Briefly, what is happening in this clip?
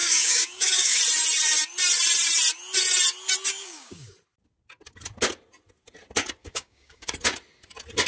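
A high-speed rotary tool with a small grinding bit grinds the pressed-steel axle end and body tabs of a 1962 Tonka pickup.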